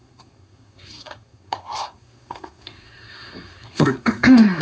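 Small clicks and scrapes of a plastic mixing cup and wooden stir stick being handled, then a sharp knock as the cup is set down about four seconds in, followed by a short tone sliding down in pitch.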